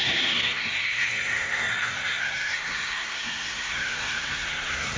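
Angle grinder grinding into a concrete wall, a loud steady hissing whine. About a second in it drops in loudness and pitch, then carries on steadier and lower.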